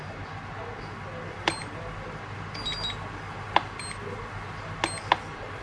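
EV-Peak CD1-XR balance charger beeping briefly at each button press, four short beeps over a steady low hum, as a 2S LiPo balance charge is set and started. A faint whine rises near the end.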